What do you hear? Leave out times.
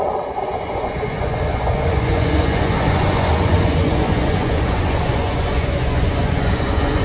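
A multiple-unit passenger train approaches and runs past close by, growing steadily louder as it passes.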